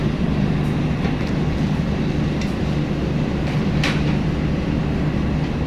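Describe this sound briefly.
A steady low machine hum runs without a break.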